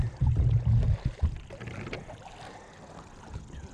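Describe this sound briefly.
Water splashing as a hooked bass thrashes at the surface and is scooped into a landing net.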